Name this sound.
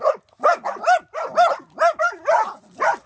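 dog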